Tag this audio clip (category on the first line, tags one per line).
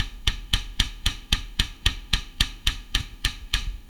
Sound effects > Objects / House appliances
field-recording
tic-tic
wood